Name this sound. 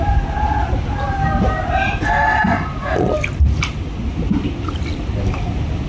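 rooster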